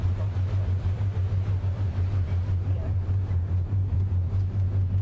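A boat's engine droning low and steady with an even throb several times a second, under a hiss of wind and water noise.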